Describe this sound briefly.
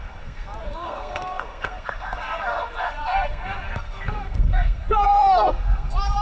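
Shouts and calls from players and the sideline carrying across a soccer pitch.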